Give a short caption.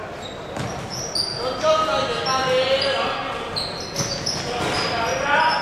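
Basketball game on a hardwood court in a large hall: the ball bouncing as it is dribbled, many short high sneaker squeaks, and players' voices calling out.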